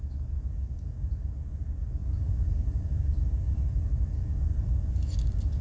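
Steady low rumble of background noise, with faint light clicks near the end as the blades of a Swiss Army knife are handled.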